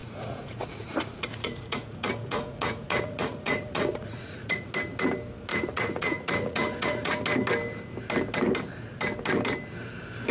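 Steel hammer striking the thin sheet-metal muffler guard of a Briggs & Stratton 550e mower engine to bend it out of the way. Rapid strikes, about three or four a second, each with a metallic ring, broken by a few short pauses.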